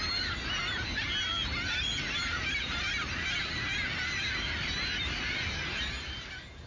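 A gull colony calling, many birds squawking over one another at once, over a low rumble. The calls stop abruptly about six and a half seconds in, leaving only a quieter low rumble.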